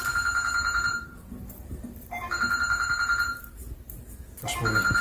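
Telephone ringtone: a short lower note, then a steady high tone held about a second, repeating three times about every two and a half seconds.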